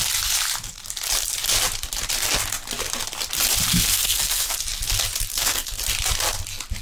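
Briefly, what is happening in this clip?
Trading card pack wrappers being torn open and crumpled one after another, a crackly crinkling that goes on throughout, with a few dull knocks on the table.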